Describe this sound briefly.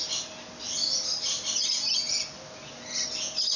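Many aviary birds calling at once, a dense, unbroken chorus of short, high chirps and calls overlapping each other.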